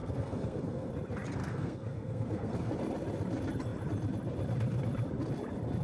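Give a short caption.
Cambodian bamboo train (lorry) riding along the rails: its small engine running steadily, mixed with the rumble of the wheels on the track.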